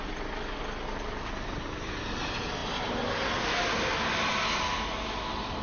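Compressed air hissing out of a truck's air-suspension bags as they are deflated to lower the truck, growing louder past the middle, over the steady low rumble of the diesel engine idling.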